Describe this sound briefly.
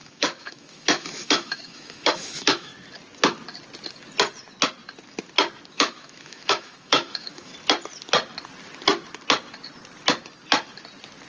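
Mason's dressing tool striking a sandstone quoin to give it a stugged finish, in sharp ringing blows.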